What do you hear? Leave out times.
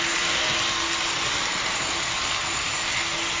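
Model railway train running: a steady whirring hiss from its small electric motor and wheels on the track, with a faint on-and-off hum.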